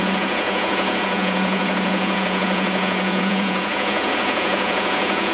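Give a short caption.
Metal lathe running steadily, taking finishing cuts on the spigot of a steel chuck backing plate: an even motor whine with a low hum that drops out briefly now and then.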